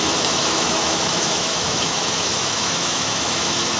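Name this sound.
rain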